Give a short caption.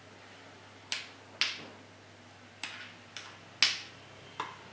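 A spoon clinking and knocking against a glass jar and the pot rim while thick plum butter is ladled into jars: a string of short, sharp clinks.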